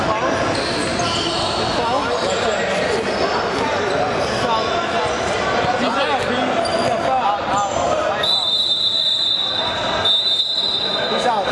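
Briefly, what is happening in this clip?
Basketball game in a gym: the ball bouncing on the hardwood and players and spectators calling out, echoing in the large hall.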